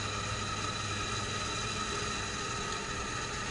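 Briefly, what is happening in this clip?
Farm tractor and its hay implement working close by: a loud, steady engine and machinery sound with a many-toned whine, starting abruptly.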